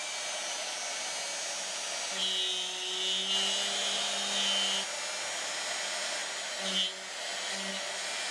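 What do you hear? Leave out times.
CNC router spindle spinning up when the job is started.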